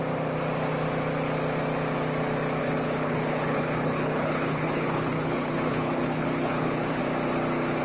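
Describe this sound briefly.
Wood-Mizer LT15 portable band sawmill running, its engine holding a steady pitch as the band blade saws through a dry eastern red cedar log.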